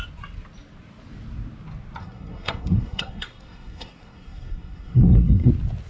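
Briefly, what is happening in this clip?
Scattered clicks and taps of a paramotor's flexible propeller-guard rods being handled and slotted into the frame, over a low rumble.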